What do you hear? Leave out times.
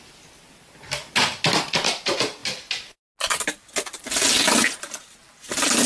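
Carrion crow bathing in a small plastic basin of water, splashing in repeated short bursts as it dips and flutters its wings.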